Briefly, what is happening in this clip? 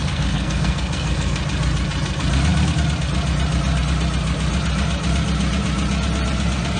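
Ariel Square Four's four-cylinder square-four engine idling steadily.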